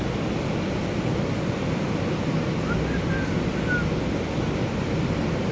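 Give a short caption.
Steady low rumbling background noise.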